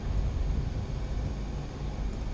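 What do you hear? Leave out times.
Vehicle driving on a dirt road, a steady low rumble of engine and tyres.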